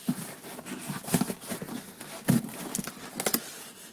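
Cardboard shipping box holding steel body-grip traps being handled: irregular hollow knocks and rustles, about one a second.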